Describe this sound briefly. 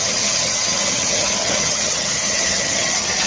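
Rotary rinsing-filling-capping monoblock for 5- and 10-litre bottles running.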